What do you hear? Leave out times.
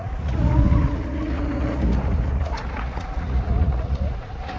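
A mountain bike rolling down a dirt trail: wind buffeting the camera microphone and tyres rumbling over the ground.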